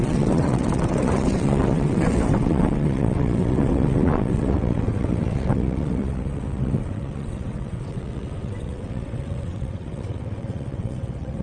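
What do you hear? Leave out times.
Motorcycle riding noise: wind rushing over the microphone with engine and road noise.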